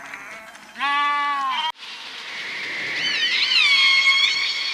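A farm animal bleats once, a pitched call lasting just under a second. A different recording then cuts in, with several high whistled calls sliding down and levelling off over a steady high drone.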